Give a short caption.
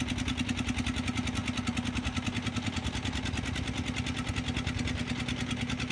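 Single-cylinder diesel engine of a công nông farm truck running steadily with a fast, even beat.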